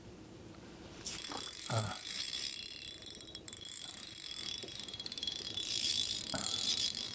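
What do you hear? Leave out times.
Fishing reel being cranked: a brief run of soft fast ticks.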